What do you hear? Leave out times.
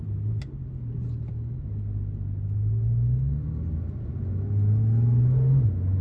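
Porsche 991.2 911 GT3 RS Weissach's 4.0-litre naturally aspirated flat-six, heard from inside the cabin.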